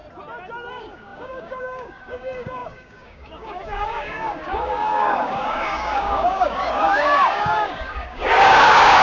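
Voices shouting at a football match as an attack builds, growing louder through the move. About eight seconds in comes a sudden loud cheer from a small crowd as the goal goes in.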